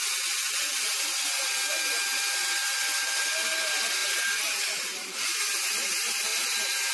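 Husqvarna 536LiXP battery chainsaw with its brushless motor, set to eco mode, cutting through a log: a steady high-pitched whine of motor and chain in the wood. The sound eases briefly about four and a half seconds in, then the saw bites again.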